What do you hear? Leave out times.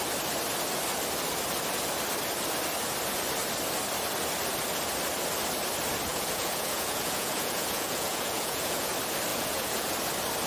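Alpine waterfall and mountain stream rushing over rocks: a steady, even roar of falling and tumbling water.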